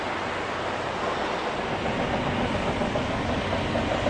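Steady outdoor background noise from a high-rise balcony, an even hiss and hum with no distinct events.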